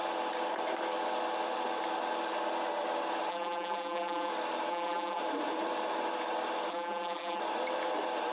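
Plastic Lego bricks clicking and tapping as they are handled and pressed together: a couple of sharp clicks about half a second in and a few more near the end, over a steady background hum.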